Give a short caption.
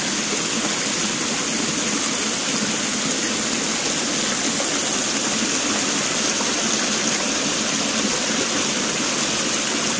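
Shallow rocky forest stream trickling and flowing between stones, a steady water sound.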